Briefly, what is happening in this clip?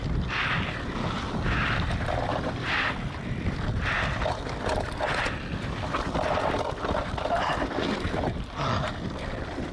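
Wind buffeting the microphone over the rumble of a hardtail mountain bike's tyres on a dirt trail, broken by frequent irregular rattles and clatters as the bike goes over bumps.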